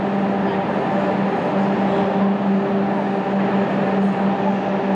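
A train running stationary with a steady hum: a constant low tone and its overtones over a wash of machinery noise.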